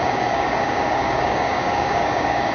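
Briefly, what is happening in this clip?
Handheld hair dryer blowing steadily: a constant rush of air with a faint steady whine, never changing speed.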